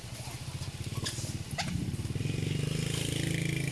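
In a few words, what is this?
vehicle engine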